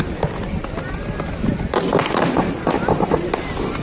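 Fireworks display: a rapid run of sharp bangs and crackles, in a cluster at the start and a denser one from about one and a half seconds in until near the end.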